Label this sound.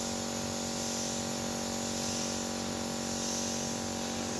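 spray gun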